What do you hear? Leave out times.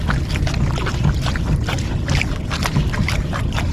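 Water lapping and splashing in small irregular slaps against a small boat's hull, over a steady low rumble.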